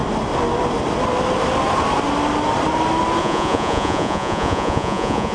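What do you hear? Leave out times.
Audi convertible's engine accelerating hard through the gears, its pitch rising and falling back in steps, under heavy wind and road noise on the outside-mounted microphone.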